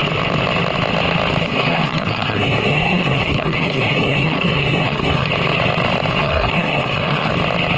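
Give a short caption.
Quarter midget race car's small single-cylinder engine running steadily at racing speed, heard up close from on board the car, with other quarter midgets running nearby on the track.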